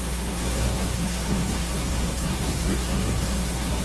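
Steady electrical hum with a constant hiss, the room and recording noise of the presentation room, with a few faint, brief voice-like sounds now and then.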